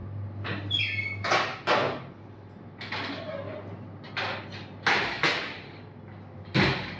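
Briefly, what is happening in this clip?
Steel almirah (metal wardrobe) door being handled: a series of sharp metallic clanks and scrapes as the sheet-metal door is opened and worked, over a steady low hum.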